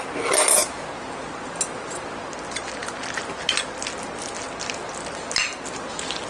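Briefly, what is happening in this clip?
Stainless-steel spoon and chopsticks mixing kimchi fried rice on a ceramic plate: irregular clinks and scrapes of metal on the plate.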